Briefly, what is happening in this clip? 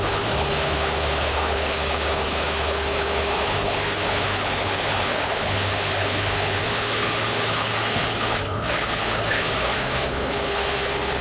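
Shop vac running steadily with a constant motor whine, its hose nozzle sucking up water and grit slurry from the pan of a vibrating glass lap.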